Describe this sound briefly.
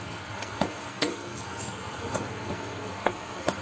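Scattered small metallic clicks and taps of motorcycle engine parts being handled and fitted on the clutch cover.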